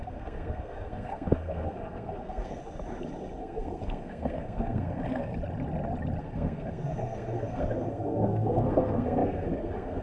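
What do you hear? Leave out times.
Underwater recording through a camera housing: a steady, muffled rush of water noise.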